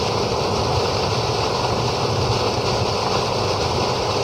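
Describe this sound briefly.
Water gushing steadily from a discharge pipe and splashing onto the ground while the pipe is flushed of iron bacteria, an even rushing with no change.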